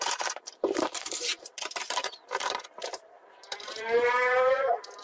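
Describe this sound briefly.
Parts of a steel computer case being handled: a string of small metal clicks and knocks as a hard drive is fitted into the sheet-metal drive cage.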